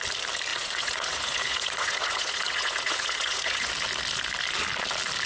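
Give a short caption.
Whole fish frying in hot oil in a cast-iron pot: a steady, dense sizzle of fine crackles and pops.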